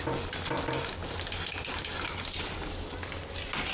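A chef's knife cutting into raw seasoned chicken legs on a foil-lined baking tray: short scrapes and crinkles of foil and soft wet handling noises. Near the end there is a sharper knock as the knife is laid down on a plastic chopping board.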